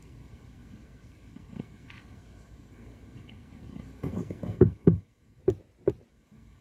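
Rustling and knocking of a woven grass nest, close to the microphone, as the adult bird pushes into it. There is a loud cluster of low rustles and thumps about four and a half seconds in, followed by two sharper single knocks about a second apart.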